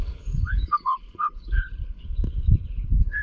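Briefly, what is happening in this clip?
A man whistling a short tune of brief notes that slide up and down, ending on a wavering held note. Low buffeting rumbles on the microphone run under it.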